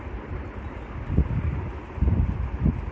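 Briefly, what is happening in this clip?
Steady background rumble and hiss picked up by the microphone, heaviest in the low end, with irregular low thumps like air buffeting the mic.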